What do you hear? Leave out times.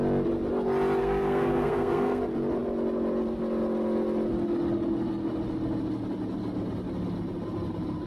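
Aprilia Tuono V4 1000's V4 engine through an Arrow GP race exhaust, riding: the note climbs under acceleration and drops abruptly at several upshifts.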